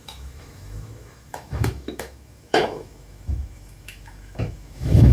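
Light, scattered clicks and taps of a spoon and the small ceramic spice jars and their lids, then an egg being cracked over a ceramic bowl, the loudest sound, near the end.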